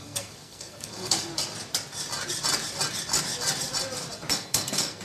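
Metal ladle clanking and scraping against a steel karahi wok, many sharp knocks in quick succession, as lamb pieces are stirred over high heat. Sizzling from the pan runs under the knocks.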